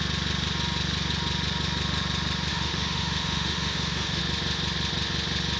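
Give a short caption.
Mitsubishi forklift's spark-ignition engine, freshly rebuilt with about 20 running hours on it, idling steadily.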